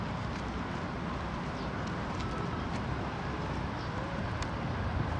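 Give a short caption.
Outdoor background noise with motor-vehicle sound.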